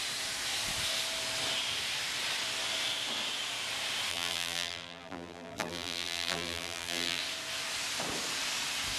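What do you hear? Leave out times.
Workshop background.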